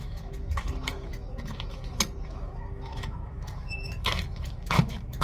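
Scattered light clicks and rattles from a mountain bike being wheeled along by hand, a few sharper ticks among them.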